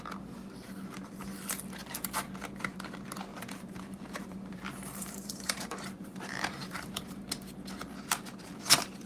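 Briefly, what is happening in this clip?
Small cardboard toy box being worked open by hand: scattered crinkles, scrapes and taps of cardboard and plastic.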